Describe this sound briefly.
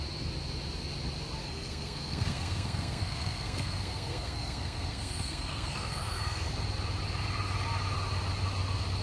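Forest ambience.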